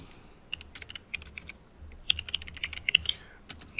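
Typing on a computer keyboard: runs of quick key clicks separated by short pauses.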